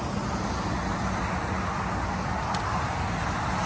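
Steady low rumble of outdoor background noise with a fainter hiss above it, no distinct event standing out.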